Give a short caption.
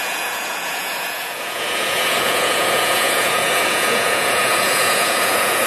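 Handheld gas torch hissing steadily as its flame melts scrap gold in a crucible. The hiss jumps abruptly louder or softer a few times.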